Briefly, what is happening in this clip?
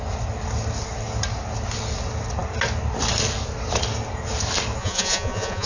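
Scattered crackles and snaps of dry mulch and sweet potato vines as plants are pulled from the soil, over a steady low rumble.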